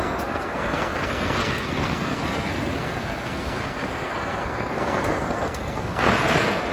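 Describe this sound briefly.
Wind buffeting the microphone out of a moving car's open window over a steady rumble of tyres on a gravel road; the wind noise swells in sudden gusts several times.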